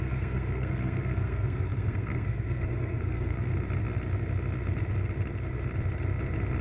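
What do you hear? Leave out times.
Motorcycle engine running steadily at cruising speed, heard close from a bike-mounted camera together with wind and road noise.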